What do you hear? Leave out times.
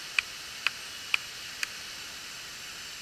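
Steady rush of a wide waterfall pouring over a ledge.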